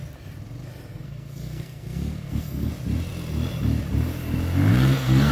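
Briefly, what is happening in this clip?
Dirt bike engine approaching up a trail, growing steadily louder, its pitch rising and falling as the throttle is worked on the climb.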